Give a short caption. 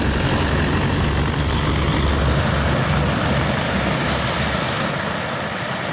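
Boeing B-17 Flying Fortress's four Wright Cyclone radial engines running at taxi power, a steady low drone with propeller noise.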